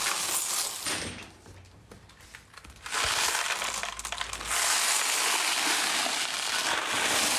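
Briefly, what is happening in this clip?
A mass of small tumbled crystal stones clattering and grinding against each other as a tray of them is mixed by hand and topped up. The clatter comes in two long spells.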